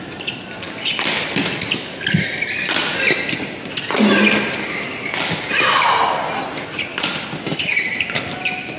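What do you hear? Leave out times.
Doubles badminton rallies: rackets sharply striking a feather shuttlecock again and again, with short shouts from players several times between the hits.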